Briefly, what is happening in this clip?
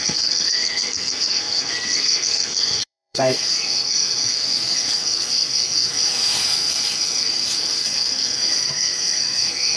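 Dense chorus of forest insects: a steady high-pitched shrill.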